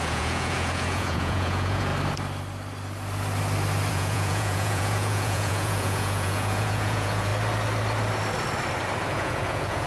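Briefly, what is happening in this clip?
Caterpillar C15 inline-six diesel engine of a 2005 Peterbilt 379 semi truck running steadily.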